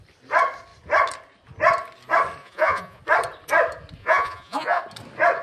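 A dog barking over and over at an even pace, about two barks a second.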